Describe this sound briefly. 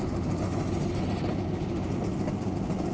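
Railcart's small engine running steadily, a continuous low drone at an even pitch and level.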